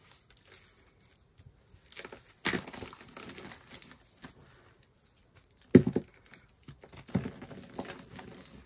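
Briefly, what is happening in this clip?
Reformed gym chalk crumbled and squeezed by hand, with soft gritty crunches and powder sifting through the fingers in irregular bursts. One sharper, louder crunch comes late on.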